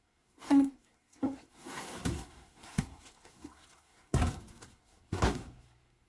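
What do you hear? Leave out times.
Doors and cab of a UAZ off-road vehicle clunking and thudding as someone gets in: a string of irregular knocks.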